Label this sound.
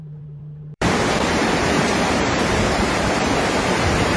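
floodwater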